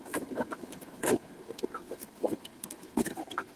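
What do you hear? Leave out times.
Irregular small clicks, taps and scraping from a small screwdriver, tweezers and tiny metal latch parts and screws being worked on a wooden box lid, with a few longer spells of rustling from gloved hands.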